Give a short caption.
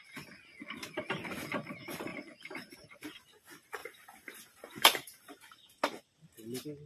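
Irregular knocks and rattles of plastic harvest crates and a hand trolley being moved and handled, with scattered footsteps.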